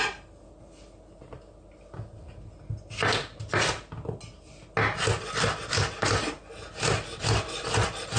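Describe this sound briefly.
Chef's knife chopping sweet pepper on a wooden cutting board.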